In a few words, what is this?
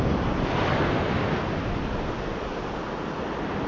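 ocean surf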